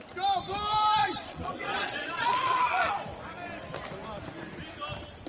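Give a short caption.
Players and spectators calling out and shouting during a ball hockey game.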